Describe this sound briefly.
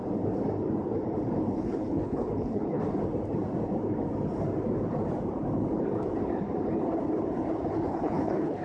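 A Madrid Metro 6000-series train heard from inside the car as it pulls out of a station and accelerates into the tunnel.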